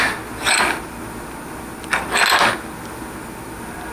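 Bench vise being tightened on a micrometer spindle wrapped in a rag: three short scraping, ratchety mechanical noises, one at the start, a fainter one under a second in, and a longer one about two and a half seconds in.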